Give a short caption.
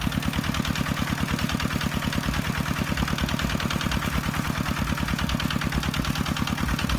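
Two-wheel walking tractor's single-cylinder diesel engine running steadily under load, pulling a plough with steel cage wheels through wet paddy mud.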